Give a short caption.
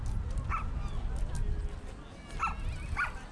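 Four short, high-pitched animal calls in two pairs, over a steady low rumble of wind on the microphone.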